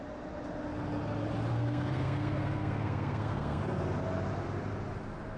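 A motor vehicle passing close by: its engine hum swells over a couple of seconds, holds, then fades away.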